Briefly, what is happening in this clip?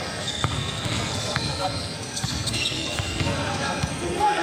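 Basketball dribbling and bouncing on a hardwood gym floor, with indistinct players' voices throughout.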